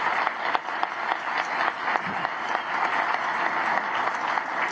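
An audience applauding: dense, steady clapping from many people.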